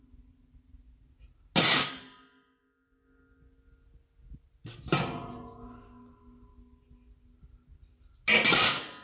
Sound effects > Objects / House appliances
A water bath canning lid open and close.